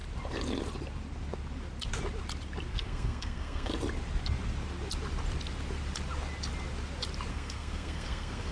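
Eating sounds: slurping and chewing of fish porridge, with scattered light clicks of a spoon and chopsticks against the bowls and plate, over a steady low hum. The two loudest mouth sounds come about half a second in and about three and a half seconds in.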